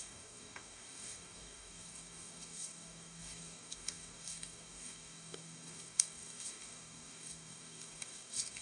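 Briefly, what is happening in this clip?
Wooden knitting needles clicking against each other as stitches are worked.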